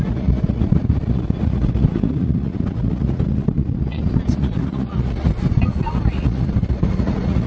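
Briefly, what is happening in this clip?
Test Track ride vehicle speeding up onto the high-speed outdoor run.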